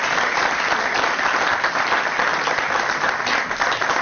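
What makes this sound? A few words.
applause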